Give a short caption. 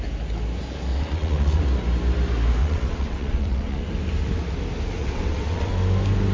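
Outdoor street ambience while walking with a crowd: a steady low rumble on the microphone, with faint distant voices calling now and then.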